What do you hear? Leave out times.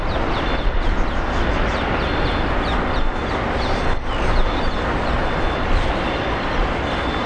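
Distant jet airliner taxiing.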